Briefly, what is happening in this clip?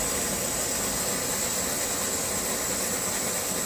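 Brass pressurised kerosene stove (Primus-type babour) burning, giving a steady, even hiss.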